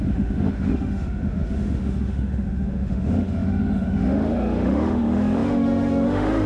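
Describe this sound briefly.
Can-Am Outlander XMR 1000 ATV engine running while riding, its pitch rising and falling with the throttle.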